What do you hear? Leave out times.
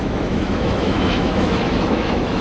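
Jet engines of the Shuttle Carrier Aircraft, a modified Boeing 747 with four turbofans, running at takeoff power as it climbs away.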